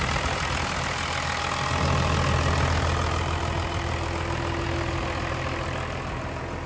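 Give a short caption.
The diesel engine of a Kalmar DCD 200-12 LB forklift idling steadily.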